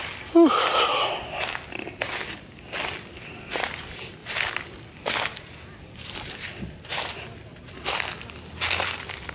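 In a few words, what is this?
footsteps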